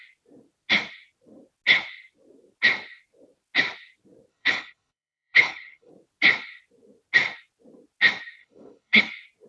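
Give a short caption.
Kapalabhati breathing.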